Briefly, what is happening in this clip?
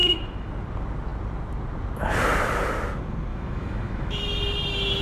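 Steady low roadside traffic rumble with vehicle horns.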